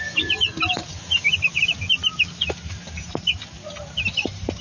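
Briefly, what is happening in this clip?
Young broiler chicks peeping, a rapid run of short high chirps, with a few light knocks among them.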